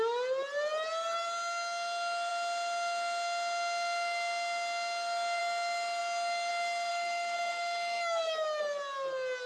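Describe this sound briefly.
Fire station's pole-mounted outdoor warning siren sounding its scheduled 9 PM test.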